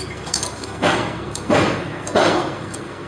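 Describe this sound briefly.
A steel spoon stirring sugar into water in a stainless-steel saucepan.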